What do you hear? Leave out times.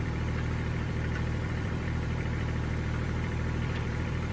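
Kubota compact tractor's diesel engine running steadily at idle.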